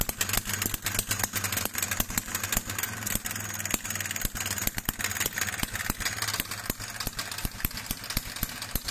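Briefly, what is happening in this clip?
Small homemade single-cylinder two-stroke model engine of about 12 cm³ running, with a rapid, even firing beat.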